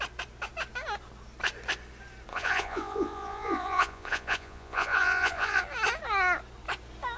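F6 Savannah cat chattering at prey it is watching: a quick series of clicks, then three bouts of wavering, trilling chirps.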